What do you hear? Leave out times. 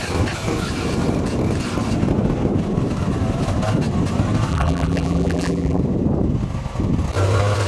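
Small petrol engine of lawn-care equipment running steadily.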